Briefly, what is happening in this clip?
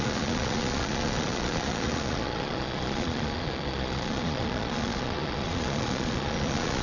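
Brushless electric motor and pusher propeller of a Bixler 2 RC foam plane running steadily in flight, heard from the onboard camera, with airflow rushing over the microphone and a thin high whine.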